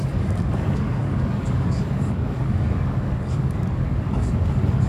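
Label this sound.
car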